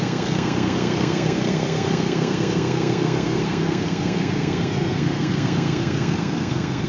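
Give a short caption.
A motor vehicle passing on a road.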